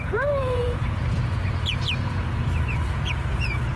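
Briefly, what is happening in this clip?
Young chickens peeping.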